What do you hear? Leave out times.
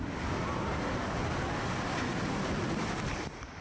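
Loud rushing of water through an enclosed tube water slide as the rider slides down.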